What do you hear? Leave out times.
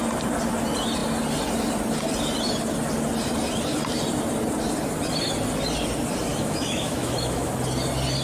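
Outdoor background of many short, high chirps scattered throughout, over a faint low steady hum, with a couple of single clicks.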